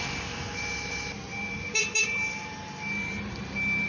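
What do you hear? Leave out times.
Diesel buses manoeuvring.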